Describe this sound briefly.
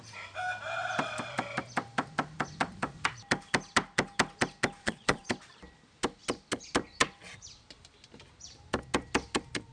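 Knife chopping red chillies on a wooden chopping block.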